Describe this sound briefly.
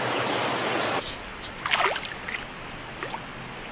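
River water flowing.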